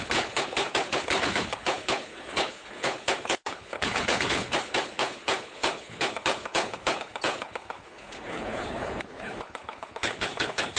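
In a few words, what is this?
gunfire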